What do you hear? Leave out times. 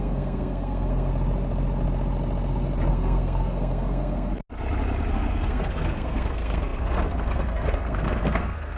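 Diesel engines of a JCB 3DX backhoe loader and a tractor running steadily as the backhoe loads mud into a tractor trolley.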